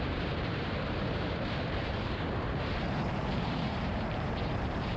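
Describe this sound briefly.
Honda CBR500R sport bike riding at speed, heard mostly as a heavy, steady rush of wind on the helmet camera with the engine running underneath.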